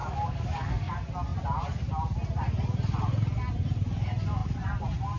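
People talking at a market over a steady low rumble of a small engine running.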